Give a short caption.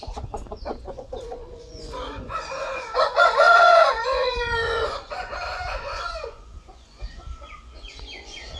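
Aseel rooster crowing again and again.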